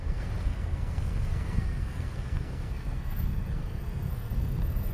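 Snowstorm wind buffeting the microphone in a steady low rumble, with cars going by on the slushy street underneath.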